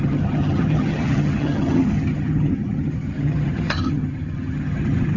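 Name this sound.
motorcycles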